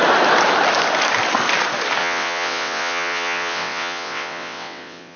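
Audience applauding, swelling quickly just after the start and dying away near the end.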